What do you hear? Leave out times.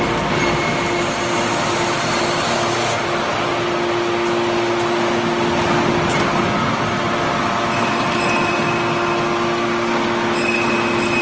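Hydraulic power unit of an automatic horizontal scrap-metal baler running steadily under load, a constant mechanical hum with a held low tone, as the bale door lifts and the ram pushes out a compressed bale of aluminium cans.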